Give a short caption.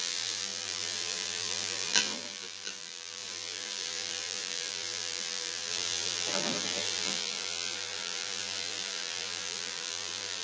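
Diced pumpkin, onion and potato sizzling as they sauté in a pot and are stirred with a wooden spoon, with a steady frying hiss. A few sharp knocks of the spoon against the pot come through now and then.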